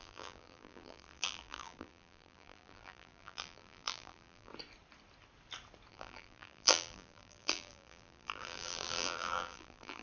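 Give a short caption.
Close-miked mouth sounds of a man eating rice and mutton curry by hand.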